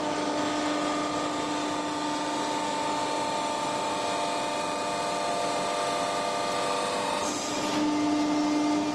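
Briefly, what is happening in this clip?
Factory press machinery running steadily, a constant hum at several pitches, with a few sharp metal knocks.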